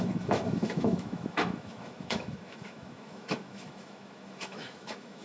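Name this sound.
tyre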